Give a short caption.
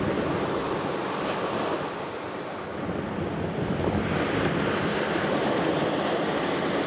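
Surf breaking and washing up a sandy beach, a loud, steady noise that swells and eases several times as the waves come in, with wind buffeting the microphone.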